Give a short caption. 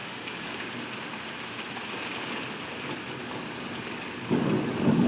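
Steady heavy rain falling on window glass, heard from inside behind the pane.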